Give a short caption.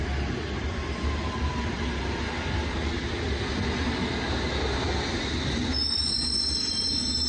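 London Underground train approaching a platform: a steady rumble grows louder.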